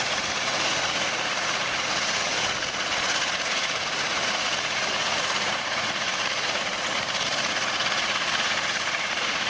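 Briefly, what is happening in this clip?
Vintage combine harvester running steadily while cutting and threshing standing grain, its engine and threshing machinery working under load.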